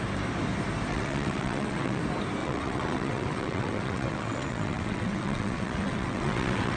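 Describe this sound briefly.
OUGE OGB-4S automatic PET bottle blow-moulding machine running: a steady, dense mechanical hum and rattle at an even level, without separate strokes.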